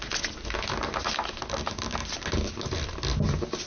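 Square of origami paper being folded and creased by fingers: faint, quick crinkles and rustles of paper, with a soft bump on the tabletop about three and a half seconds in.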